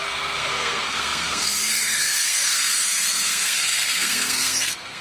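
Plywood wall panel being sawn: a steady rasping noise that turns harsher about one and a half seconds in and cuts off suddenly near the end.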